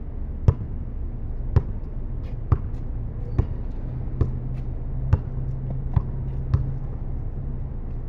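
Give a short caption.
Basketball bouncing on a concrete court.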